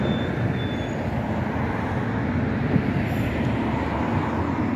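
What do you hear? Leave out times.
Blue ZET street tram rolling past on street rails.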